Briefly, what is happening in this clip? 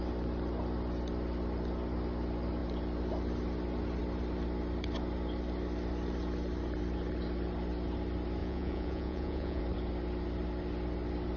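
Aquarium air pump humming steadily, with a light hiss of bubbles from the air stone in the tank.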